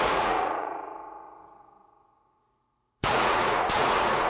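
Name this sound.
revolver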